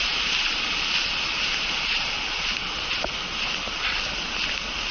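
Footsteps crunching softly in light snow over a steady high hiss, with one sharp click about three seconds in.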